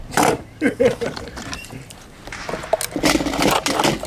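12-gauge shotgun shells being handled and loaded by hand: a series of short clicks and rattles, loudest near the start and again about three seconds in.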